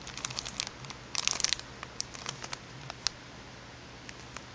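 Clear plastic packaging bag crinkling as hands handle it, in scattered crackles. They are busiest about one and a half seconds in and thin out after about three seconds.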